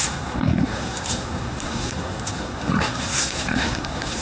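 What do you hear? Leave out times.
Several pigs grunting.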